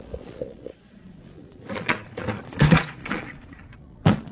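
Clattering and knocking from a metal shopping cart and the goods in it as it is pushed along a store aisle, with a sharp knock near the end.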